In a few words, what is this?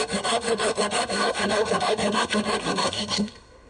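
hand saw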